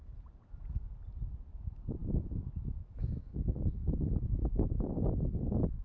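Wind buffeting the microphone: a low rumble that gets louder and gustier about one and a half seconds in.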